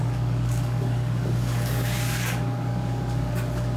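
Steady low hum of a boat's onboard machinery, heard in a small cabin room. A brief hiss comes about halfway through, along with a few light clicks.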